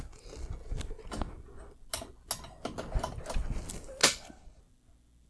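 Handling noise as soldering gear is set down and a bare keyboard circuit board is picked up and turned in the hands: irregular scraping and crackling with several sharp clicks, the loudest between about one and a half and four seconds in, stopping about four and a half seconds in.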